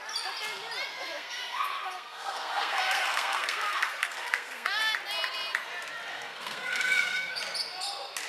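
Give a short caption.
Basketball game sounds in a gym: a ball bouncing on the hardwood court and sneakers squeaking in short, sharp chirps, with players and spectators calling out indistinctly.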